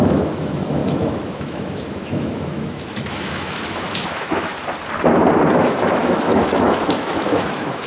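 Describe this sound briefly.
Thunderstorm: steady rain hissing throughout, with rolling thunder.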